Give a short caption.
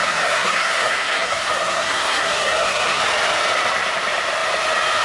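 A container freight train hauled by a Siemens Vectron electric locomotive passing.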